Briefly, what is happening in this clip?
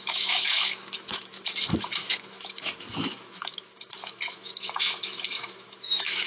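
Paper sandwich wrapper rustling and crinkling as a wrapped pita is handled, with a few soft knocks on a wooden cutting board.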